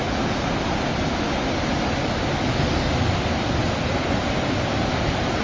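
Fast, muddy floodwater of a swollen river rushing past in a steady, unbroken roar.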